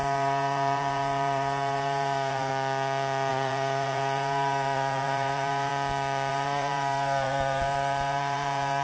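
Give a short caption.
Stihl 070 two-stroke chainsaw ripping lengthwise through a gmelina log in freehand milling, the engine running under load.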